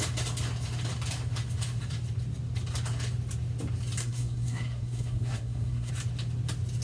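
Light handling noise: many small clicks and rustles of hands working close to the microphone, over a steady low hum.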